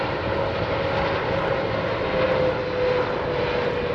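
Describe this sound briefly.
Twin-engine jet airliners on final approach with gear down, passing low overhead.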